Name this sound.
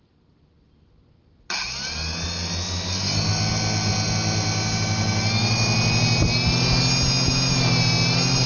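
drone motors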